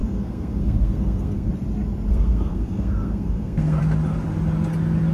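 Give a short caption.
Airliner cabin noise on arrival.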